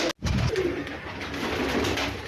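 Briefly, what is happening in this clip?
Many domestic pigeons cooing together in a crowded loft, with scattered flapping of wings.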